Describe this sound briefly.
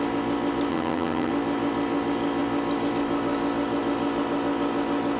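A steady background hum with several fixed pitches, the electrical noise of the computer recording setup, with a few faint clicks of keys being typed.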